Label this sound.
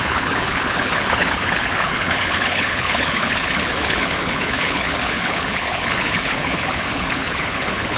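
waterfall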